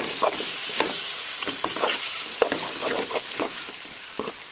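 Metal spoon stirring and scraping a thick masala paste in a metal pot on the stove, with frequent irregular scrapes and knocks against the pot over a steady frying sizzle.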